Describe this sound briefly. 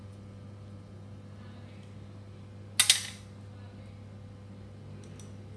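Light metallic clicks from a Shimano freehub body being worked with a steel pick around its pawls.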